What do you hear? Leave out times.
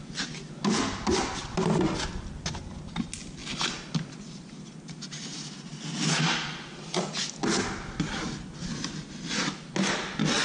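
Drywall knife scraping over the paper face of a freshly set California patch in short repeated strokes.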